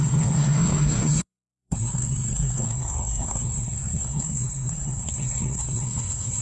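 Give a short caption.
Steady high-pitched insect drone over a constant low rumble.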